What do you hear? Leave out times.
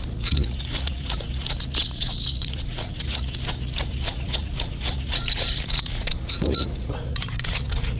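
S&S adjustable pushrods being handled and screwed down to their fully collapsed length by hand: a long run of light metallic clicks and scrapes, with a few louder knocks, over a steady low hum.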